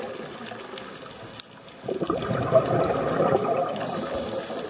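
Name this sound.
scuba bubbles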